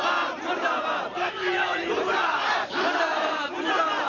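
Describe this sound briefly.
Large crowd of men shouting protest slogans, many voices overlapping without a break.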